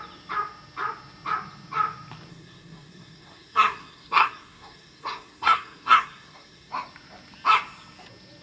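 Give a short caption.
A dog barking repeatedly.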